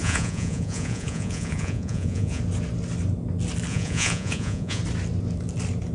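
Paper food wrapper crinkling and rustling in short bursts as a burger is unwrapped by hand, over a steady low hum.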